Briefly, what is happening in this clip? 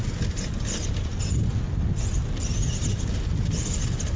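Tamiya Super Clod Buster RC monster truck driving over grass: its twin Tamiya Super Sport TZ electric motors and gears whine in irregular surges as the throttle is worked.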